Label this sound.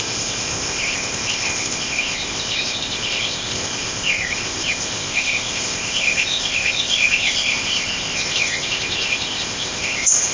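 birds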